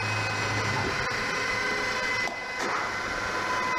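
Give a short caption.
Deckel FP 42 NC universal tool milling machine running with a steady mechanical noise.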